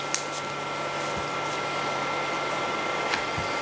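Steady hiss and hum of room background noise, with a low hum and two faint steady high-pitched whines. Two soft low bumps come about one and a half seconds in and near the end.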